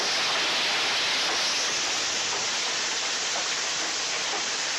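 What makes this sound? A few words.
hailstorm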